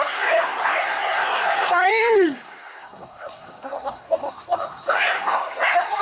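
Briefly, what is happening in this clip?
Hunting dogs barking and yelping, with people calling out over them.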